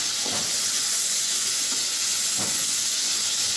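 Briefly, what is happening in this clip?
Chopped onions sizzling steadily in hot oil in a wok.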